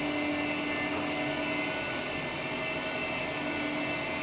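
Gylet hydraulic elevator's pump motor running steadily as the car rises, heard from inside the car: an even mechanical noise with a low hum that fades about two seconds in.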